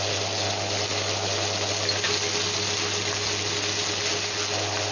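Green beans, carrots and onion sizzling in a frying pan as they sauté: a steady, even hiss with a low hum under it, and a faint click about two seconds in.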